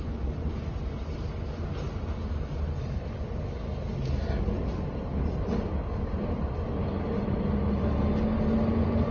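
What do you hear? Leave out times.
Steady low rumble of a city route bus's engine and road noise, heard from inside the bus as it drives.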